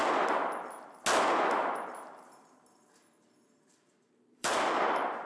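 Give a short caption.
Smith & Wesson M&P Shield pistol firing six shots in two strings of three, each shot ringing out with a long echo in an indoor range.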